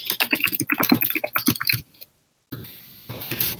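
Typing on a computer keyboard: a quick run of key clicks lasting about a second and a half, then a few more clicks near the end.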